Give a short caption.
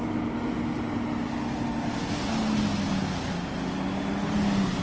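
Truck-mounted wood chipper running steadily, with a constant engine tone.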